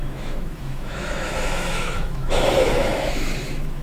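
A man breathing hard from the strain of a heavy set of lat pulldowns near failure, faint: two long, hissy breaths, one after the other.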